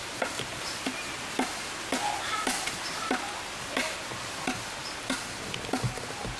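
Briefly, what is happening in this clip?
A hand carving blade chopping into a block of light, soft wood being shaped into a fishing float.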